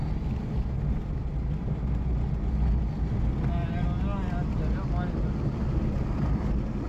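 Car driving at speed, heard from inside the cabin: a steady low engine and road rumble.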